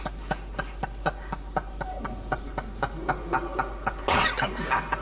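Short bursts of stifled, breathy laughter following one another, with a louder laugh or cough about four and a half seconds in.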